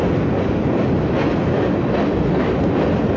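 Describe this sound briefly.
Freight train rolling past with a steady rumble and rattle of cars on the rails.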